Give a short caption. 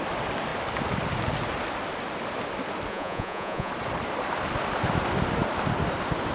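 Small sea waves washing over rocks and a pebble shore, a steady hiss of surf, with wind buffeting the microphone now and then as low rumbles.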